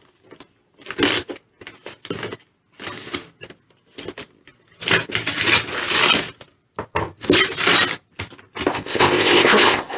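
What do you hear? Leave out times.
Brown paper courier bag being cut open with scissors and torn, the paper crinkling as it is handled.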